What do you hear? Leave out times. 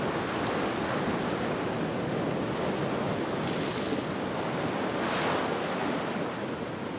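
Ocean waves breaking and washing ashore in a continuous surf that swells and eases slowly.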